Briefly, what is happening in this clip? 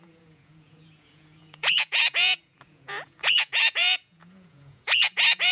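Parakeet screeching: loud, harsh calls that drop in pitch, given in quick runs of about three.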